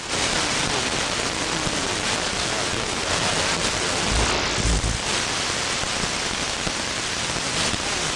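Steady static hiss from a CB radio receiver on the 27 MHz band with no station talking. It swells louder for about a second near the middle.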